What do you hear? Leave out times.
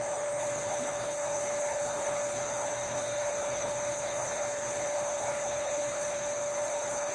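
650 W electric paint sprayer's blower unit running steadily with a whine and a strong airy hiss as it sprays a test load of water through the gun.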